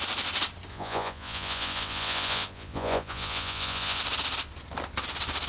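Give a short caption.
Paint roller on an extension pole rolling wet epoxy floor paint across bare concrete.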